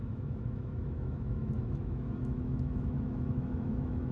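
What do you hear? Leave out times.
Car driving at a cruise: the engine runs steadily over a heavy low road rumble, its pitch drifting slightly.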